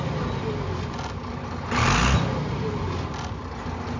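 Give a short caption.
Iseki 8020 compact tractor's diesel engine idling steadily.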